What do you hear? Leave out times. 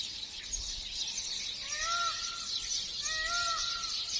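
Birds calling at dawn: a steady, dense high chirping throughout.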